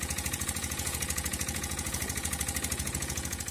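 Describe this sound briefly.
Boat engine running close by with a fast, even knocking beat.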